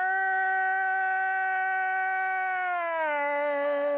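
A man singing one long held note, steady in pitch, then sliding down to a lower note about three seconds in and holding it.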